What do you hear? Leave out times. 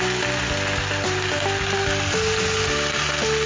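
Whole cleaver wrasse shallow-frying in a non-stick pan over medium heat.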